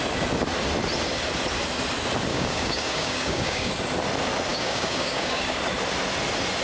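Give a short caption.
Freight train's autorack cars rolling past: steady rumble and rattle of steel wheels on the rails, with a few clacks over rail joints and faint high wheel squeal now and then.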